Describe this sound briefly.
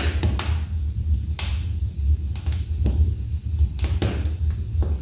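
Fire burning in a fireplace, crackling with irregular sharp pops and snaps over a steady low rumble.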